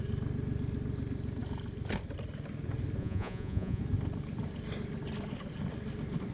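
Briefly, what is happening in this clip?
A small boat's motor running steadily at low speed, with a few light knocks.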